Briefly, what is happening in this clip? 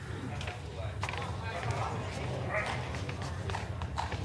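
Indoor arena ambience: a steady low hum, with a soft murmur of spectators and scattered small clicks and knocks.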